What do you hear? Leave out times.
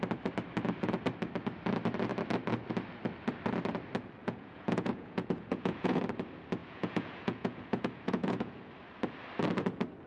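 Aerial fireworks going off.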